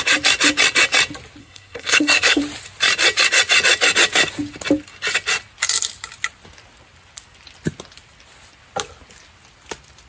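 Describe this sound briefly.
Hand saw cutting through a stick of firewood.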